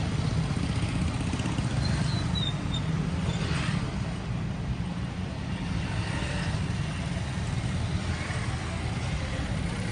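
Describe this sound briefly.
Street traffic: motorcycles and motorcycle tricycles passing close by, over a steady low engine rumble.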